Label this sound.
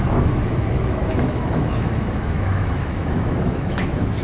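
outdoor ambience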